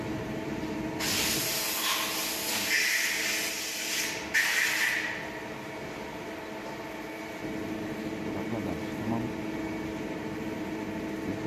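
A metal lathe runs with a steady hum while it machines a metal workpiece, and a loud hiss sounds for about four seconds, starting roughly a second in and breaking off for a moment partway through.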